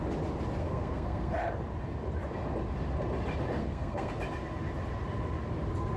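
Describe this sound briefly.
Mumbai suburban EMU local train running, heard from inside the coach at an open window: a steady rumble of wheels on rail with a faint steady whine and a few sharp clicks.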